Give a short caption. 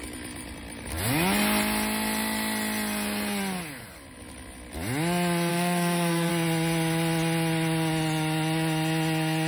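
Chainsaw cutting into the base of a standing tree, its engine held at full throttle with the pitch sagging and recovering as the chain bites.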